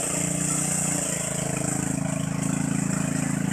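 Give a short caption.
Riding lawn mower engine running steadily under load as the mower drives through mud, its speed dipping and rising a little.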